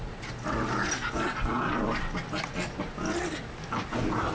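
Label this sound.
dog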